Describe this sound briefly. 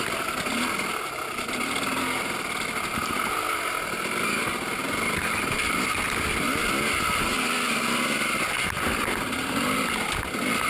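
Off-road dirt bike engine revving up and down at low trail speed, with the throttle opened and closed again and again. A few sharp knocks cut in now and then.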